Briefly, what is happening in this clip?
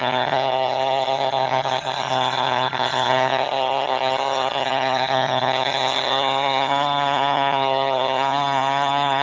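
Husqvarna 390XP two-stroke chainsaw at full throttle, milling lengthwise through a Douglas fir log with a ripping chain on a 28-inch bar.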